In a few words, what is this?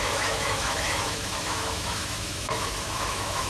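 simmering sauce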